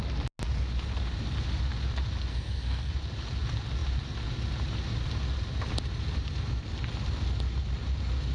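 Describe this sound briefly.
Wind buffeting the microphone.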